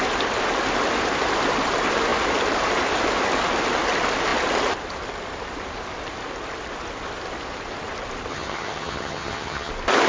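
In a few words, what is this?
river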